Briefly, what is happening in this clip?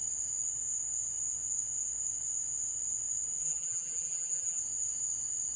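Night insect chorus: a steady, shrill trill.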